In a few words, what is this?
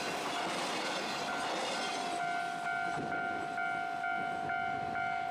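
freight train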